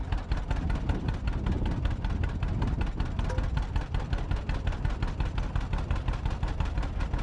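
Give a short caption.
1952 John Deere B tractor's two-cylinder engine running steadily, with a rapid, even pulsing exhaust beat.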